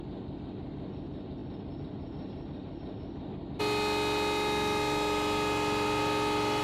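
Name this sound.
locomotive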